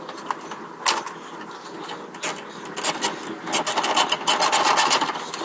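Small socket ratchet clicking in rapid runs as a worm-screw hose clamp on the upper radiator hose is tightened, after a single sharp click about half a second in.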